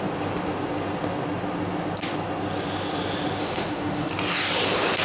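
Hands handling table tennis rubbers at a table: a single sharp click, then a short rustle, and near the end about a second of rustling and scraping followed by two sharp clicks.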